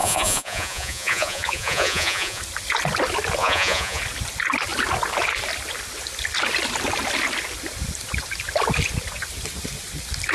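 Canoe paddle strokes in the water: short, irregular splashes and drips every one to two seconds.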